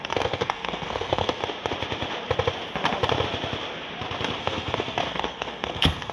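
Small-arms gunfire: many sharp cracks in quick, irregular succession, with one much louder bang about five and a half seconds in.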